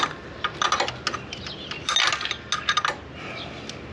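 Hand wrench clinking and clicking against the bolt head and compressor bracket in short, irregular strokes, the loudest clink about two seconds in, while snugging a newly started AC compressor mounting bolt.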